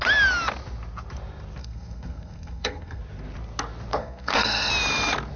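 Cordless power driver spinning out the bolts of an excavator's hydraulic return filter cover in two short runs: a brief whine near the start that drops in pitch as it stops, then a longer, louder high-pitched whine about four and a half seconds in that starts with a sharp click. Light metal ticks and knocks from handling the tool come in between.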